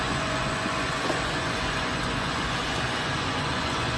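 Steady machine noise of a running bottle filling and labeling line, with conveyors and an automatic labeling machine, and a thin steady whine through it. A faint click about a second in.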